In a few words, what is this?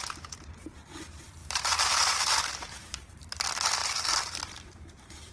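oats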